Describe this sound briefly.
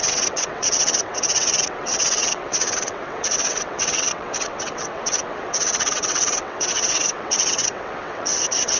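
Saeshin electric nail drill (e-file) set to about 9000 RPM, its fine bit grinding cured gel away from beside rhinestones on a fingernail.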